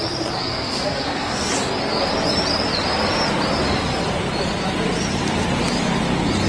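Small birds chirping over and over, short high chirps coming several times a second, over a steady murmur of voices and street noise.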